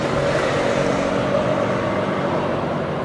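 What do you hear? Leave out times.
Jet engines of a Boeing 777 on final approach to landing: a steady rushing noise with a faint whine in it, which starts suddenly at a cut.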